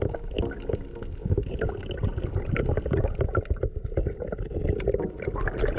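Underwater sound of water rushing and gurgling around a GoPro camera as a freediver swims, with a dense run of irregular knocks and splashy rushes.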